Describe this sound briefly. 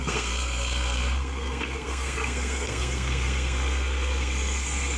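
Diesel engine of an IHI hydraulic excavator running steadily under work.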